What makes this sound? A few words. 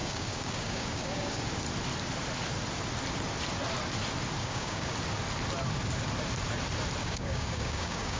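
rain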